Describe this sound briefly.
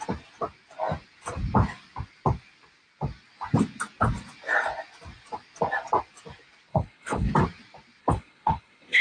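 Feet thudding on a floor mat in quick, uneven runs during high knees and mountain climbers.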